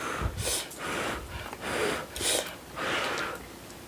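Kalguksu noodles slurped up from a bowl of soup in a run of about five airy slurps.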